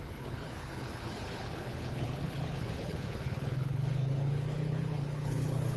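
Road traffic: a motor vehicle's engine drone that grows louder about three and a half seconds in.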